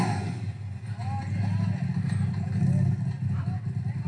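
Side-by-side UTV engine running low and steady as the machine crawls up a rock ledge, with faint voices of onlookers in the background.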